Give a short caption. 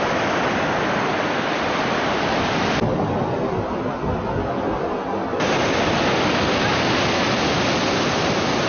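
Ocean surf breaking on a sandy beach.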